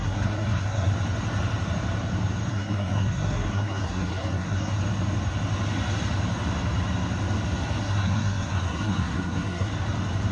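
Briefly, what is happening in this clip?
CH-47 Chinook helicopter running on the ground with its rotors turning: the twin-rotor helicopter's steady engine and rotor noise, with no change in pitch or level.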